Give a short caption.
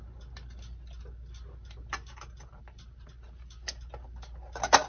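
Clock glass and metal bezel rim being handled and seated back over the dial: scattered, irregular light clicks and taps.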